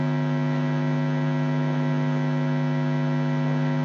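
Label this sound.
mains hum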